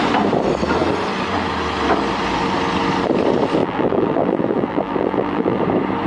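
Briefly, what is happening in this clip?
Heavy diesel machinery working: a large tracked excavator and crawler dozers running steadily, with frequent clanking of tracks and metal. The sound changes abruptly several times.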